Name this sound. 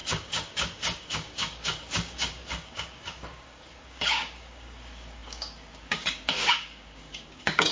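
kitchen utensils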